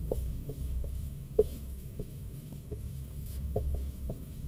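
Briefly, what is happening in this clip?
Dry-erase marker writing on a whiteboard: a run of short, faint, irregular squeaks as the words are written.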